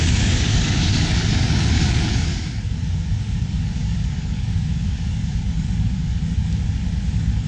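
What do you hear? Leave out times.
New Holland CR9090 combine running while harvesting corn: a steady, loud machine drone with the rush of stalks going through the corn head.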